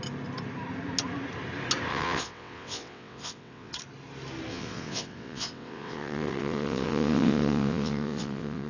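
Sharp metal clinks of spanners on the bolts of a truck's axle and differential housing, scattered irregularly, over a vehicle engine running steadily in the background that grows louder for a few seconds past the middle.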